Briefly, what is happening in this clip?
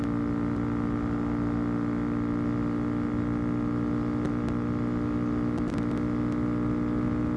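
2022 Honda Grom's single-cylinder engine with a Yoshimura RS9T full exhaust, held at full throttle on a top-speed run, its pitch slowly climbing as speed builds.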